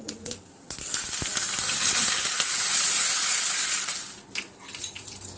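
A tadka for dhokla: mustard and sesame seeds crackling in hot oil in a small steel pan. About half a second in, green chillies and curry leaves go in and a loud, dense sizzle runs for roughly three and a half seconds. It then falls back to scattered pops.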